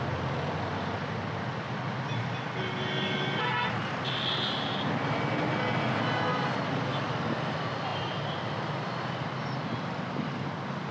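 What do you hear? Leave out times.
Steady low rumble of outdoor traffic.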